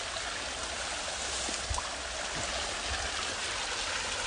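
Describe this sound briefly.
Small waterfall splashing steadily over a pile of rocks, a constant rush of falling water.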